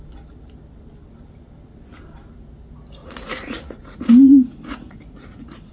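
Crisp crunching bites and chewing of cold stuffed cucumber kimchi (oi-sobagi), starting a little under three and a half seconds in and going on to the end. About a second after the first bite comes a short, loud hum from the eater that rises and falls in pitch.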